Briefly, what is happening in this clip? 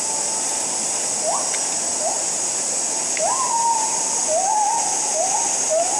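A steady, high-pitched insect chorus.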